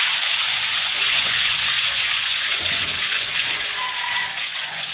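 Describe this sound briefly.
Hot cooking oil with garlic and onion sizzling hard as food colouring is added.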